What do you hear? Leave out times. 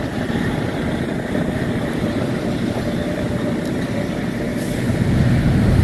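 Steady engine rumble of heavy equipment at a fire-and-demolition site, a fire apparatus and an excavator running.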